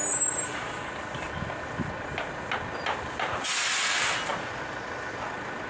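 A few light knocks as a folded agricultural spray drone is handled in a van's cargo area, then a loud hiss lasting about a second midway through, over a steady street background.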